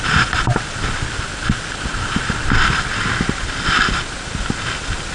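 Several scattered knocks and thumps on a fishing boat, the loudest about half a second in, over a faint low background.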